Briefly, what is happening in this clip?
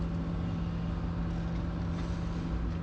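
Excavator's diesel engine and hydraulics running under load, heard from inside the cab.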